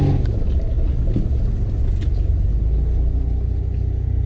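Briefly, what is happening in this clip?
Mitsubishi Pajero's engine heard from inside the cabin as the vehicle drives off.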